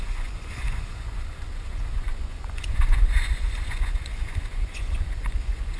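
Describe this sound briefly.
Wind buffeting the microphone of a body-worn camera, a steady low rumble.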